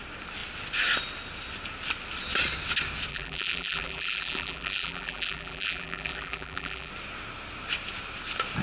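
A tennis serve: the racket strikes the ball with one sharp crack about two and a half seconds in. Quick scuffing shoe steps on the court follow, with a few fainter ball strikes from the rally.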